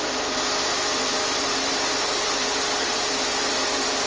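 The central impeller of a model Coanda-effect disc aircraft running steadily: a loud, even rush of air with a constant hum, as it draws air in at the centre and blows it out over the disc's surface.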